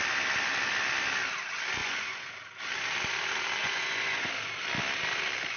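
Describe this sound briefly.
Hammer drill running under load, boring a row of holes into a wall along a marked outline to cut an opening for a fan coil unit duct.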